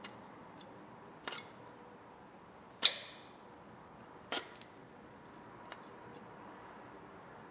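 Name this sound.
knife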